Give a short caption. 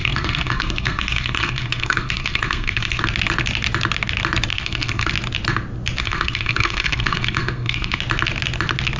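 Continuous typing on a Mode Sonnet mechanical keyboard with lubed Prevail Epsilon switches, an aluminium plate and GMK Olive keycaps: a steady, rapid run of keystroke clacks with a few brief pauses.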